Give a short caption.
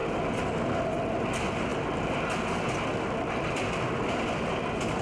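Broad Street Subway train running on the rails: a steady running noise with a few faint, irregular clicks.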